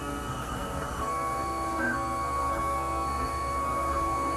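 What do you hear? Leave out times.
Homemade 3D printer's stepper motors whining as the print head lays down a line of filament.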